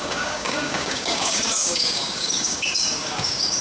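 A football being dribbled and kicked on an artificial-turf pitch, giving a few sharp knocks, with players' shouts and calls around it.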